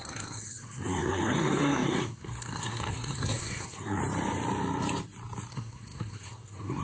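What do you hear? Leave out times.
Domestic cat purring contentedly while being stroked.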